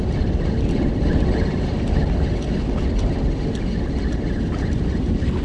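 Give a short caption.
Wind buffeting the microphone: a steady low rumble that flutters in loudness, with a faint wash of water.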